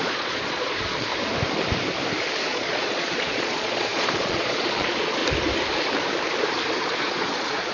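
Steady rushing of a forest stream, with a few soft thumps and brushing of fern foliage.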